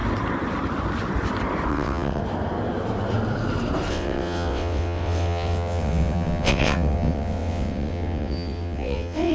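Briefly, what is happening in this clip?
Outdoor street noise picked up by a hand-held phone while walking: a steady low rumble of wind on the microphone, with traffic in the background.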